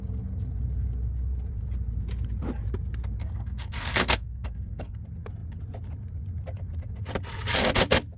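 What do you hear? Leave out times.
Scattered metal clicks and knocks from work on a cast-iron surface grinder, over a steady low rumble.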